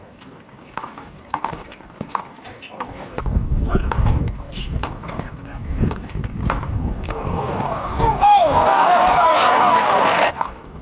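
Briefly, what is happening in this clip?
Pickleball rally.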